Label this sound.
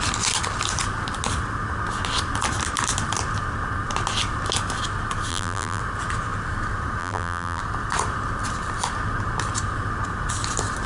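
paper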